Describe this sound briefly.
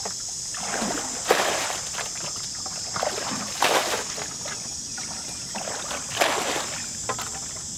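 A plastic bucket bailing muddy water out of a shallow rice-field pool.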